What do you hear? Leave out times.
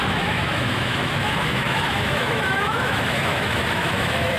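Steady background noise with faint, distant voices now and then.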